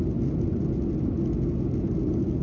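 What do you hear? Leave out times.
Steady, even cabin rumble inside a Boeing 737-800 in flight, made by airflow and its CFM56-7B turbofan engines.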